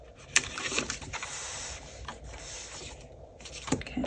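Paper and plastic sleeves rustling and sliding as a paper tracker card is handled in a small ring binder. There is a sharp click about half a second in and another near the end, as the binder's metal rings are opened.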